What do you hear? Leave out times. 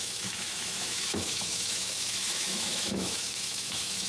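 Chopped onions sizzling as they fry in olive oil in a pan, with a steady hiss.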